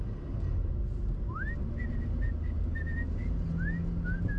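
Steady low drone of a Yugo Koral 45 heard from inside the cabin while driving, with a person whistling a short tune over it from about one and a half seconds in: upward slides and short held notes.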